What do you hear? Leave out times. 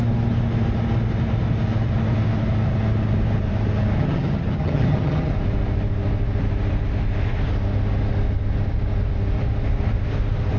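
Kawasaki ZZR1400's inline-four engine running steadily under way at cruising revs.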